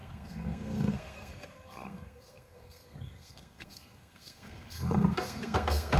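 Lioness growling in a confrontation with Cape buffalo: low growls about a second in, then louder, rougher growls from about five seconds in that build to a loud burst near the end.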